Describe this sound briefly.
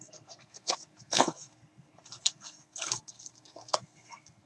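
Plastic shrink wrap being torn and crinkled off a sealed trading-card box, with clicks and scrapes of the cardboard box being handled and opened. Irregular sharp crackles throughout.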